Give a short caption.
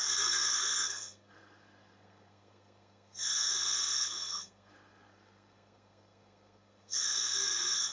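Slow, regular breathing through a scuba regulator fitted to a Dräger full-face mask.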